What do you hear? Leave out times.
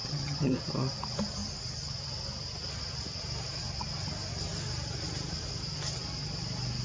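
Steady high-pitched drone of insects, an even buzz that holds through, over a low rumble.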